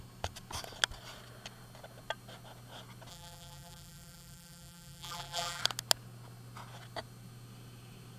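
Light handling noise: scattered sharp clicks and a brief rustle about five and a half seconds in, over a steady low hum.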